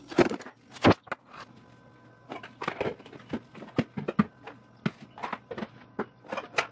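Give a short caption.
Pots, pans and dishes being handled and put away: irregular clatters, clinks and knocks of metal and plastic cookware, over a faint steady hum.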